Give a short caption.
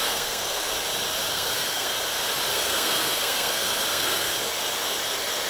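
Hand-held hair dryer running steadily, blowing air through long hair: a continuous rushing hiss with a faint high motor whine.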